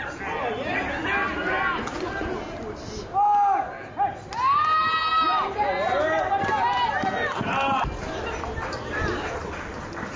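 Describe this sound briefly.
Players and teammates shouting and yelling over one another during a live play on a baseball field.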